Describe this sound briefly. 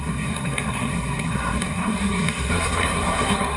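Hexacopter's six brushless motors and 12-inch propellers running steadily in flight, heard close up through the onboard camera's microphone. The hum's pitch shifts slightly as the throttle changes.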